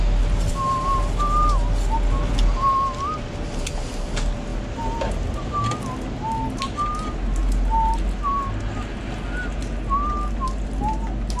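A person whistling a wandering tune in short, wavering notes, over scattered sharp clicks and taps of hand tools on the vending machine's sheet-metal panel.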